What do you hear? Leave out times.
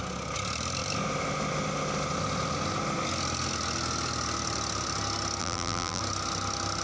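Tractor diesel engines running steadily in a muddy field, one of them a Sonalika with its rear wheels sunk in the mud.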